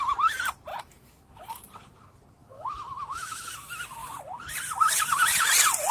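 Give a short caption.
Electric drive motor and gears of a Redcat Gen7 Pro RC crawler whining.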